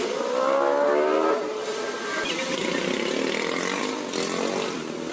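An engine revving, its pitch climbing for about a second before it drops back to a steadier running sound.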